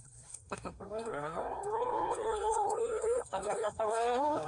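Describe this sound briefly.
Hens clucking and making drawn-out, wavering calls.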